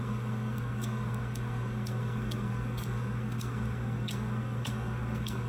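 Steady electric hum of a microdermabrasion machine's vacuum pump running, with faint scattered clicks on top, two of them a little louder near the end.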